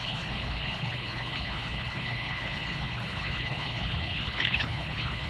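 Steady low rumble of distant traffic under a constant faint high-pitched drone, with a brief cluster of high chirps about four and a half seconds in.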